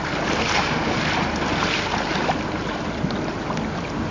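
Waterside wind and water: a steady hiss of wind on the microphone with water at the shore, swelling a little about a second in.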